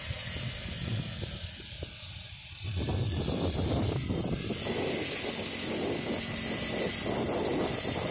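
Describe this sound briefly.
Mini dirt bike's small motor running steadily as it rolls along, with wind noise on the microphone mixed in.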